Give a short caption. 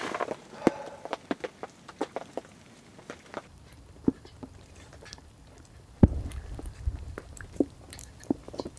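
Footsteps crunching through snow in several short spells, among scattered small clicks and knocks, with a couple of heavier thuds.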